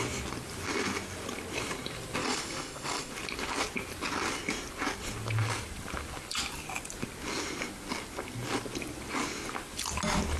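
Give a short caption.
Close-miked mouth sounds of eating ice cream with crunchy chocolate topping and Kinder Bueno White wafer: many soft chewing, biting and crunching clicks throughout.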